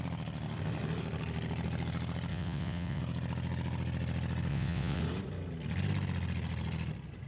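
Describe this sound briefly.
Demolition derby car engines running loudly, revving up and dropping back several times as the cars push and ram each other.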